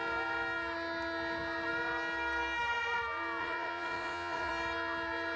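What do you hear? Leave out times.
Several blown horns sounding long, steady held notes at different pitches together.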